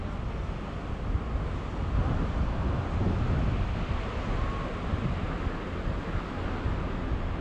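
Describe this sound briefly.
Beach ambience: wind buffeting the microphone over the steady wash of small waves on the shore.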